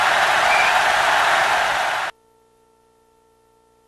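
A loud, steady hiss of noise that cuts off suddenly a little over two seconds in, leaving only a faint steady hum.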